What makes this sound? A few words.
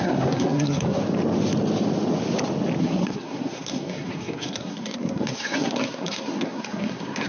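toy cars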